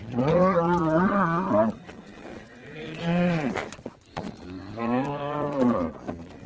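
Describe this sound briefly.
Cattle mooing repeatedly.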